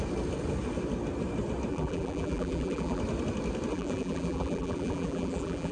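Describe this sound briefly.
Motor vehicle engine running amid steady road noise, its hum shifting in pitch a few times.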